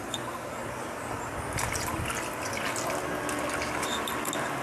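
Thick soup simmering in a pot, with soft bubbling and small pops of bursting bubbles.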